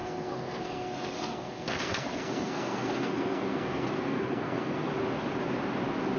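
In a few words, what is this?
subway train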